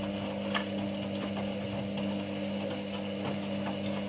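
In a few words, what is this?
washing machine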